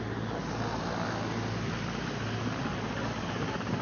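Air Force helicopters running on the ground, their engines and rotors making a loud, steady, unbroken noise.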